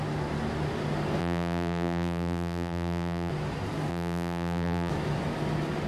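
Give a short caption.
Volvo B10M's six-cylinder turbo diesel engine running as the bus drives, heard from inside the passenger cabin, a steady drone whose low note fades and returns.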